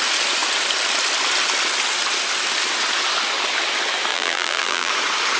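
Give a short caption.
Steady rush of a flowing stream.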